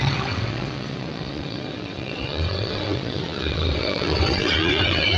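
Electric paint sprayer's blower motor running with a steady hum, growing louder about four and a half seconds in and then easing off.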